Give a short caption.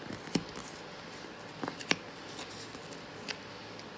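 X-Acto knife cutting and picking foam padding out of a door-pull hole in a molded ABS plastic door card: faint scraping with a few scattered sharp clicks of the blade.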